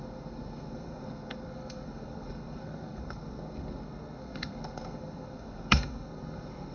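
Sparse computer keyboard keystrokes and mouse clicks, a single click every second or so over a faint steady hum. About five and a half seconds in comes one much louder knock with a low thump.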